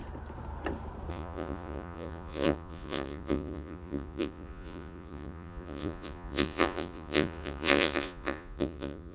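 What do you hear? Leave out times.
Hand ratchet and socket doing up bolts in a jet ski's plastic body panels: irregular ratchet clicks, metal clinks and knocks of tools and parts.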